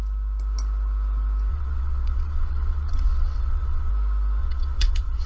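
Steady, loud low electrical hum on a video-call microphone feed, with a fainter steady whine higher up. There are a few faint clicks about half a second in and again near the end.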